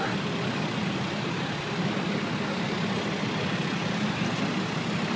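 Steady street traffic noise with a vehicle engine idling close by, a low, even hum.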